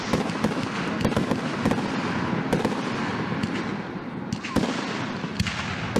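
Aerial fireworks shells bursting overhead in quick succession: a rapid run of sharp bangs over continuous crackling.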